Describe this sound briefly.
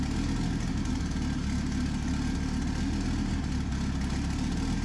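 Twin-turbo Dodge Viper V10 idling steadily.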